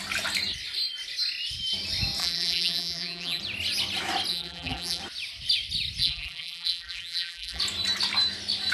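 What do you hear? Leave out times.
Birds chirping and calling, many at once.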